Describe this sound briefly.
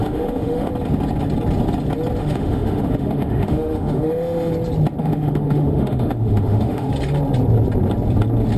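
Ford Fiesta ST rally car's four-cylinder engine heard from inside the cabin, revving hard and dropping again and again through the gears at stage pace. Over it run gravel and road noise, with scattered knocks from stones.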